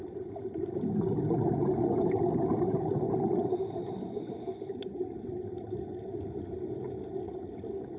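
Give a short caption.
Scuba regulator breathing heard underwater.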